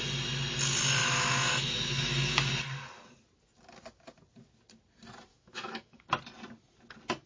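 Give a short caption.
A WEN 3420T benchtop mini wood lathe starts up and runs with a steady motor hum.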